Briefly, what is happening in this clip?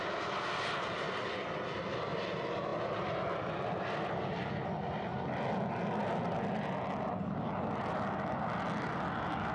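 Loud, steady jet engine noise from a USAF Thunderbirds F-16C Block 52 Fighting Falcon and its Pratt & Whitney F100 turbofan as the fighter climbs away.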